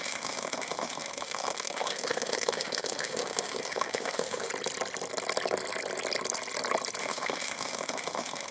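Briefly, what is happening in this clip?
A thin stream of coffee pouring steadily into a porcelain cup, splashing into the coffee already in it.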